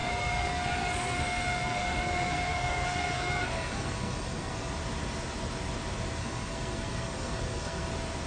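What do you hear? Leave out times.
Steady machine-shop machinery noise: a loud, even rush with several high whines.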